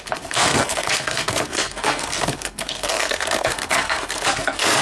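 Stiff plastic packaging crackling and crinkling: a clear clamshell blister pack and a plastic bag being handled as an air pistol is pulled out of them, a dense run of sharp crackles.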